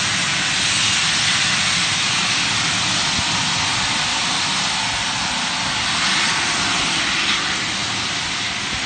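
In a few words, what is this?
steam locomotive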